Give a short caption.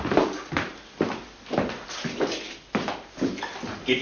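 Footsteps.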